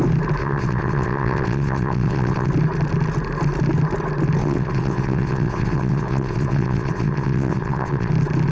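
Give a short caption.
Car driving, heard from inside the cabin: a steady engine hum.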